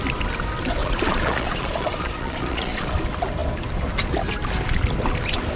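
Water splashing and trickling beside a boat's hull as a hooked shark rolls and swims at the surface, over a steady low rumble.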